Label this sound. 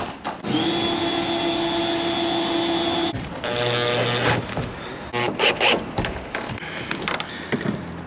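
power drill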